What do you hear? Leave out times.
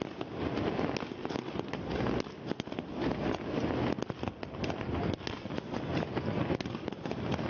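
Fireworks display.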